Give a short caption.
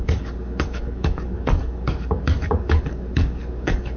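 Hands punching down a risen bread dough on a silicone baking mat, knocking the air out.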